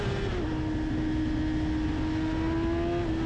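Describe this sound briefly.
Sport motorcycle engine heard from the rider's seat over steady wind rush. It cruises.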